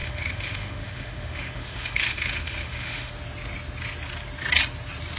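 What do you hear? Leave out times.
A cat purring steadily, a low continuous rumble, while it rubs its head against a bearded chin. Short scratchy rustles of fur rubbing on stubble come and go over it.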